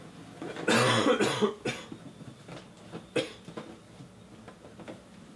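A person coughing: one strong cough about a second in, followed by a couple of shorter, fainter sounds.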